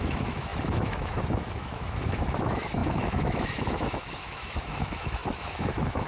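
Bicycle towing a pet trailer over pavement: the trailer frame and wheels rattle and knock irregularly over a steady rolling rumble.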